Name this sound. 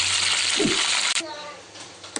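hiss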